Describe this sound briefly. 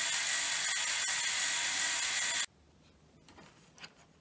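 LEGO Technic drivetrain and gearbox, driven by an electric motor and running in reverse gear: plastic gears meshing at speed give a loud, steady whir.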